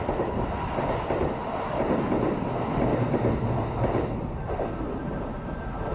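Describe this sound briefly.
Kintetsu 80000 series Hinotori limited express passing through the station without stopping.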